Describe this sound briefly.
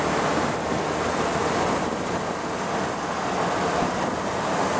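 Wind and road noise from a 1978 Triumph Spitfire 1500 driving at road speed, with its four-cylinder engine running steadily underneath.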